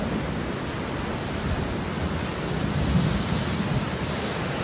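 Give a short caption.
Steady rain with rolling thunder.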